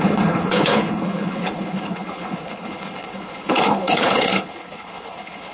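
A glass lid is set onto a stainless steel sauté pan with a couple of sharp clinks about a second in, as the sizzle of liquid in the hot pan dies away. A second short burst of clattering comes near the four-second mark.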